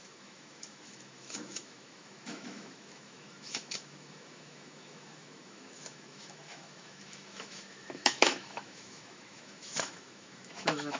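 Scattered small clicks and taps of hands working scissors and pressing strips onto a board on a cutting mat, the sharpest a quick cluster of clicks about eight seconds in. A woman starts speaking near the end.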